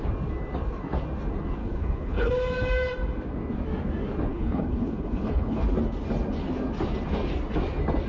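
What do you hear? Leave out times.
Narrow-gauge steam train heard from an open carriage while running: a steady rumble with the clicks of wheels over rail joints.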